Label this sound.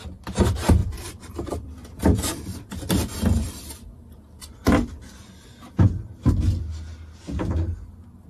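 drill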